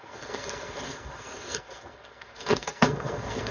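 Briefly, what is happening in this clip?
Cardboard box being opened and its packaging handled: scattered knocks, scrapes and rustles.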